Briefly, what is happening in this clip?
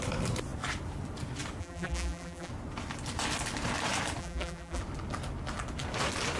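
Irregular crinkling and rustling in short bursts, on and off, of something crinkly such as plastic or paper being handled.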